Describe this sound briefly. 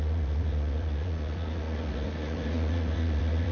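A farm machine's engine running steadily with a low rumble while bedding is spread in the freestalls.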